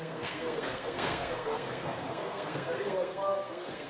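Indistinct voices of several people talking in a large hall, with a brief knock about a second in.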